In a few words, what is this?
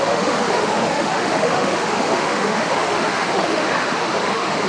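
ambient noise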